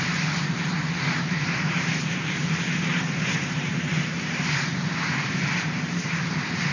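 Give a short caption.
Marine One, a Sikorsky VH-3D helicopter, running on the ground with its turbines at idle: a steady low hum under a rushing whine, with a thin high whistle held throughout.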